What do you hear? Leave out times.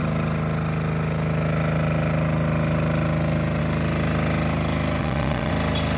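Motoyama SE9000 silent diesel generator's engine running at a steady speed inside its soundproof enclosure.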